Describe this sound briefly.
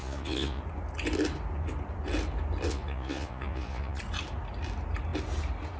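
Crunching and chewing of seasoned chips: irregular crisp bites, close to the mic.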